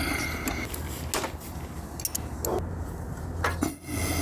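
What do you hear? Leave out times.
Irregular sharp metallic clicks and clinks of wrenches being handled at a scooter's rear disc brake caliper, over a steady low rumble.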